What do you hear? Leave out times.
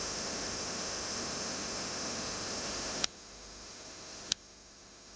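A steady, high-pitched chorus of insects, likely cicadas, droning without a break.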